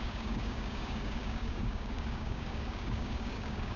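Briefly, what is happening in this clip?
Rain falling on a car's windshield and roof, heard from inside the cabin, over the low steady hum of the car moving slowly on wet pavement.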